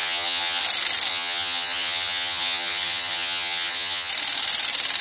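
Rear freewheel of a vintage road bike spinning with the wheel while the cogs stay still, its ratchet pawls buzzing in a steady, high-pitched whir.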